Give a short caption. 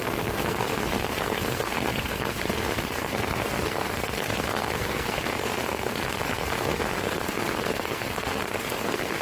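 Heavy rain falling steadily on roofs and wet ground, a dense even patter of drops.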